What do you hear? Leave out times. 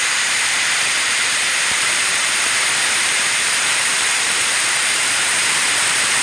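A steady, even hiss, mostly high in pitch, with no distinct events.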